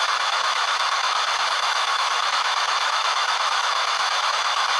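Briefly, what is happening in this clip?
PSB7 spirit box sweeping through radio stations over an external speaker.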